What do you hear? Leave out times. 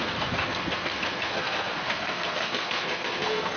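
Model train running on the track with steady rattling and clicking of its wheels.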